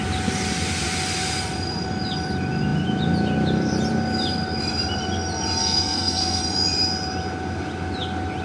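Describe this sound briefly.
GE GEK-class diesel-electric locomotive engine running at low revs with a steady drone as the train creeps slowly toward the station, birds chirping throughout.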